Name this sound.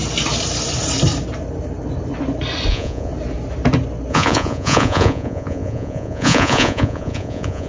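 knife chopping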